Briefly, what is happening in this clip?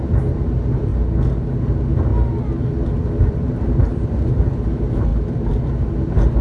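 Steady drone of an ATR 72-600's Pratt & Whitney PW127 turboprop engines and propellers heard from inside the cabin while taxiing at low power. It is a deep rumble with a steady hum on top, and occasional light knocks.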